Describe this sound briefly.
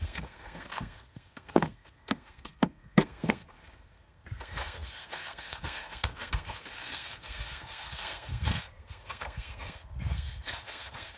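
Snow being cleared off a car by hand.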